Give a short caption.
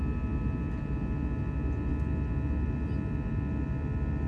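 Airbus A320's jet engines running steadily, heard from inside the cabin: a loud, even rumble with several steady whining tones over it.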